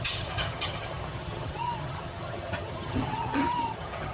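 Long-tailed macaques in a troop, with a few sharp clicks and knocks and two short, soft arched calls, one in the middle and one near the end.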